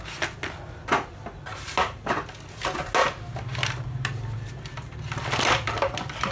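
Scattered plastic clicks and knocks from power-tool battery chargers and their cords being handled and set down, with two louder knocks, one about a third of the way in and one near the end.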